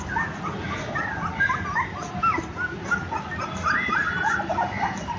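Young puppies faintly whimpering and squeaking: many short, high squeaks one after another, busiest about three to four seconds in.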